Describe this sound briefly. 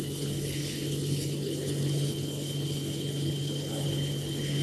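Steady low hum with a faint high-pitched whine above it, swelling and fading gently; no distinct handling sounds stand out.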